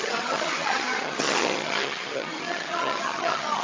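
Indistinct chatter of several people in a large room, with one sharp smack about one and a half seconds in.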